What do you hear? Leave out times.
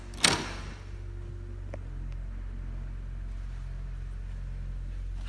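Footsteps and the glass double doors being handled.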